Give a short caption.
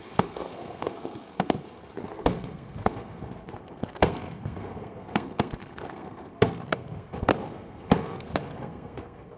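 Aerial fireworks display.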